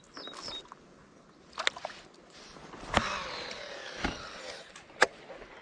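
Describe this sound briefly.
Fishing tackle handled in a kayak.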